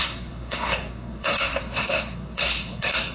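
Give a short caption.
Stir-fried vegetable filling sizzling in a stainless steel skillet with the burner just switched off.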